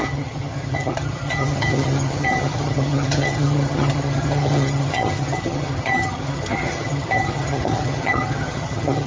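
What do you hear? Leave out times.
Chopped onion and green chillies sizzling as they sauté in a pot, stirred with a wooden spatula that knocks against the pot's side again and again with a short ring.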